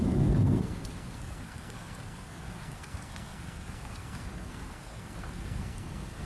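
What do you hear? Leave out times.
Thunderstorm: steady rain under low rolling thunder.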